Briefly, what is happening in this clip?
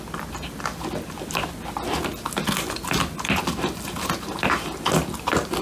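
Old English Sheepdog puppy chewing and crunching a handmade whole-quail treat: a run of irregular crunches and bites, with a couple of short lulls before the crunching picks up again.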